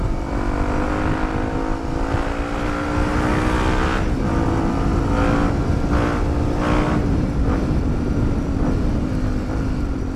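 Yamaha WR155R's single-cylinder 155 cc engine running through a Proliner XR-1 aftermarket exhaust while the bike is ridden. The note rises gently for about four seconds, dips a little, then holds fairly steady with a few small drops. Wind rumbles on the microphone underneath.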